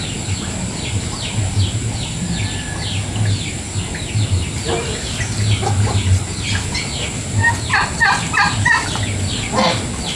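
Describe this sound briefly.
Domestic geese dabbling with their bills in a muddy puddle: a steady patter of soft clicks and splashes.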